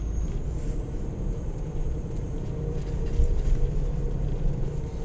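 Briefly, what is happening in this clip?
Irisbus Crossway coach's diesel engine running, heard inside the passenger cabin as a steady low rumble.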